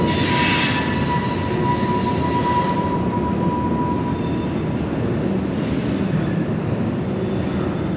Sound effects > Vehicles
A freight train leaving Portland Oregon, going over a bridge, but there is another layer of bridge above the train so it has some reverberation as though it was in a tunnel.